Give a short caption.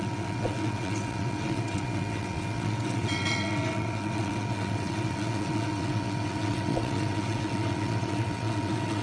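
Split-type air conditioner's outdoor unit running with a steady, even hum from its compressor and condenser fan, while it runs short of refrigerant and is being recharged.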